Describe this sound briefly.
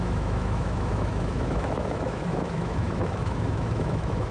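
A vehicle running as it drives slowly along, heard from on board: a steady low rumble with scattered short knocks.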